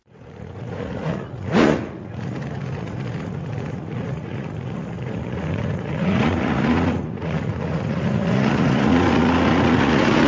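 A quick rising whoosh about one and a half seconds in, then a vehicle engine running and accelerating, its pitch stepping up and climbing while it grows louder toward the end.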